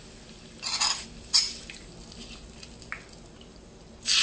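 A metal spoon scraping fried tempering out of a small pan into a clay pot of curry: two brief scrapes about a second in and a light clink near three seconds. Just past four seconds a loud, steady hiss starts suddenly.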